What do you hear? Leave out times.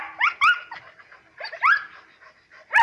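A pack of dogs barking.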